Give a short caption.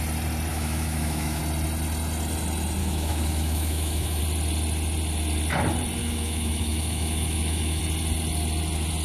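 Caterpillar hydraulic excavator's diesel engine running steadily at close range, with a strong low hum. A few sharp knocks cut through it.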